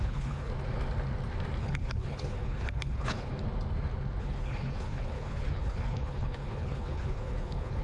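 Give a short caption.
Wind buffeting a GoPro's microphone while riding a bicycle, a steady low rumble, with a few brief clicks from the bike.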